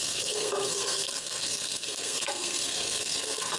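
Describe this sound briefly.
Chopped onions and garlic sizzling in hot oil in a nonstick pot, stirred with a wooden spoon that knocks against the pot a few times.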